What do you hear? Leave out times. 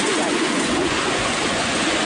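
Steady running noise of a miniature railway train ride behind a miniature steam locomotive, with people's voices mixed in.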